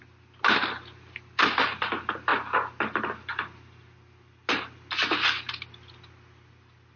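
Typewriter clacking in quick irregular bursts, with a couple of sharp knocks, over the steady hum of an old film soundtrack.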